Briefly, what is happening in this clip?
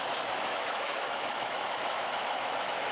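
Old Caterpillar crawler dozer's diesel engine running steadily under low throttle as the machine crawls slowly along a low-loader trailer.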